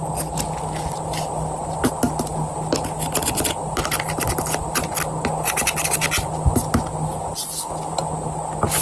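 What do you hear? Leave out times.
Metal cosmetic spatula scratching and crumbling pressed glitter eyeshadow in its palette pans: faint dry scraping with many small clicks.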